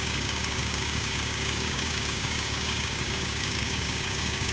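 Road vehicle engines idling steadily: a low, even hum.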